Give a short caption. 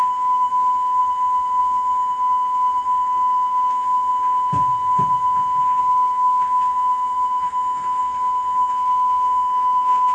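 A television playing a continuous, steady high-pitched beep tone from a VHS tape while the picture shows only a blank white screen.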